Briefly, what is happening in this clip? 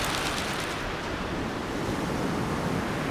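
Surf washing on a beach with wind, a steady rushing noise.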